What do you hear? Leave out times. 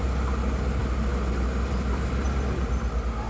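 Diesel engine of a D41E crawler bulldozer running steadily under load as it pushes gravel, with other road machinery running nearby.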